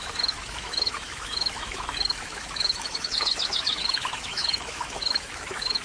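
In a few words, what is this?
stream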